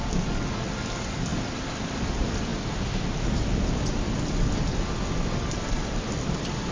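Steady rain with a continuous low rumble of thunder, and scattered drop ticks on top.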